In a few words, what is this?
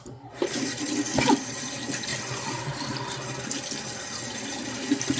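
water tap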